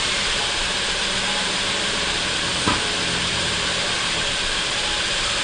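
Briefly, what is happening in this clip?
Steady hiss of a small air compressor running. Over it, the LEGO gantry crane's motors give a faint hum that comes and goes.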